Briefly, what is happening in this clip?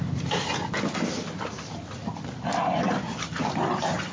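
Two American pit bull terriers, an adult and a puppy, play-fighting.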